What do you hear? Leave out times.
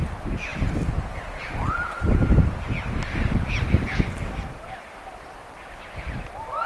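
Wordless human yells and whoops.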